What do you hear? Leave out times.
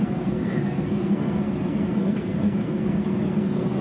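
Steady hum of an Airbus A320neo's cabin air-conditioning while the aircraft stands parked after landing, with a constant low droning tone. Scattered light clicks and rustles sit over it.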